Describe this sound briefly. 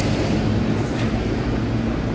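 Street ambience: a steady low rumble of traffic and vehicle engines with general city noise.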